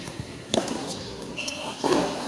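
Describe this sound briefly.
Tennis rally on a hard court.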